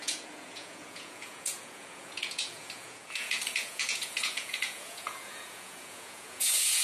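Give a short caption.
Chopped onion and green chilli hitting hot sesame oil in a metal kadai.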